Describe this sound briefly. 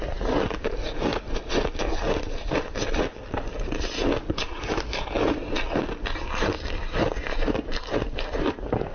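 Block ice coated thickly in matcha powder, with crunchy mixed berries, being bitten and chewed close to the microphones: a fast, uneven run of crisp, crackly crunches.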